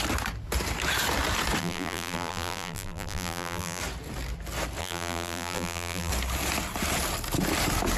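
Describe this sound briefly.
Cardboard box being torn open and crumpled kraft packing paper rustling and crackling as hands rummage through it and pull out a woven straw toy.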